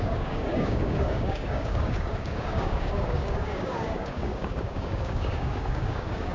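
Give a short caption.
Wind and motion rumble on a camera carried by a running runner, over the footsteps of a crowd of runners on pavement, with scattered voices.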